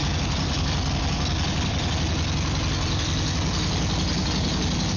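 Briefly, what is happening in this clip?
2012 Harley-Davidson Seventy-Two Sportster's 1200 cc air-cooled V-twin idling through Cycle Shack slip-on mufflers, very loud and close to the recording's limit.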